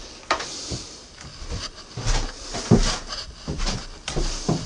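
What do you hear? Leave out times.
Hand tools working bolts on a motorcycle subframe: scattered metal clicks and knocks.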